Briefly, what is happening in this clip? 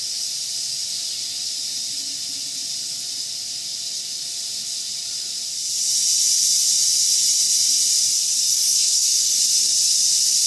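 Steam hissing steadily out of the open drain valve of a brass displacement lubricator on a live-steam model engine plant as it is emptied of condensate and oil.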